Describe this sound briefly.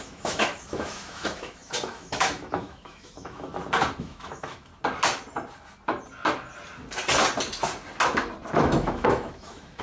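Oak boards knocking and scraping against each other and the table as a board panel is tipped over and laid down flat.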